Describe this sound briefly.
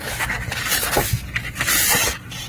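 Soft rustling of paper as the pages of a small printed booklet are turned and handled, a few quiet swishes and light ticks.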